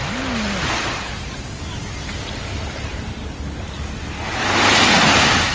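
Small sea waves washing up a sandy beach: a soft surge of hiss in the first second, then a bigger wave that breaks and runs up the sand, swelling and fading about five seconds in.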